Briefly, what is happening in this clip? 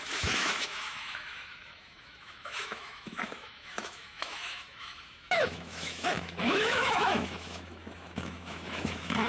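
Zipper on a tent door pulled in several runs, among rustling of tent fabric and gear.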